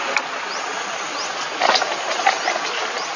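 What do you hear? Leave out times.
Forest ambience.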